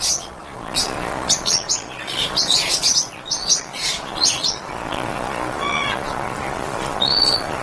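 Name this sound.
songbird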